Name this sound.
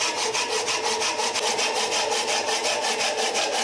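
saw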